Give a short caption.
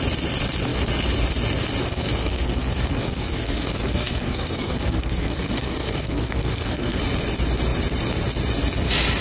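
Stick (shielded metal arc) welding with a 7018 electrode: the arc burns with a steady, even hiss and crackle, without a break, as a cover pass is run along a horizontal groove weld.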